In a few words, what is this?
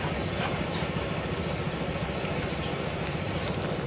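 insect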